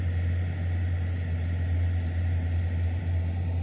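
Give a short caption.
Crawler bulldozer's diesel engine running with a steady low drone.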